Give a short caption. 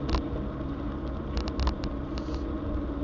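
Bicycle rolling on an asphalt trail: a steady hum and rumble of the tyres on pavement, with frequent small rattles and clicks as the bike goes over bumps.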